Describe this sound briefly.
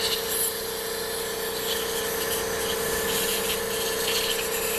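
Spray nozzle hissing as cleaner is blasted through a carburetor body, the hiss swelling in short spurts several times over a steady hum.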